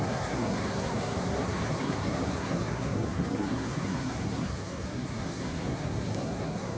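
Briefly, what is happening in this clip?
Surf breaking and washing up a sandy beach, with wind buffeting the microphone.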